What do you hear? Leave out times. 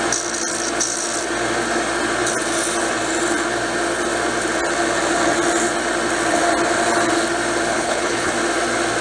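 Small belt sander running steadily while the wooden handle scales of a knife are ground against its abrasive belt: a constant motor hum under the noise of wood being sanded.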